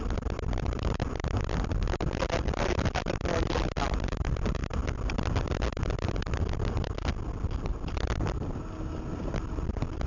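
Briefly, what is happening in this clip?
Heavy wind rush and rumble on the microphone of a fast-moving e-bike.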